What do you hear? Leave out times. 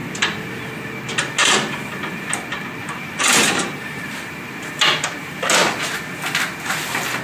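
Irregular knocks, clicks and rustling scrapes of brand kit panels being handled and fitted onto an ATM.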